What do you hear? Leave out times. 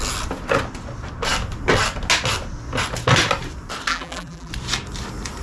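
Quick runs of clicking and clattering from hand tools and parts on a Suzuki RM65 dirt bike's engine while it is put back together.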